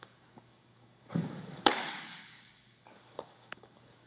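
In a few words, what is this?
baseball mitt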